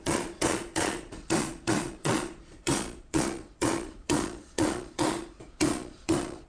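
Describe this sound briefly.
Steel hammer driving lost-head wire nails into the wooden corner joints of a beehive brood body.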